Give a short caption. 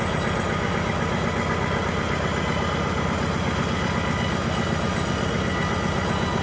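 An engine running steadily with a fast, even beat, the machinery of the old frame-saw demonstration.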